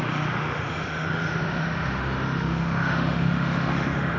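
A steady low engine-like hum that holds at an even pitch throughout.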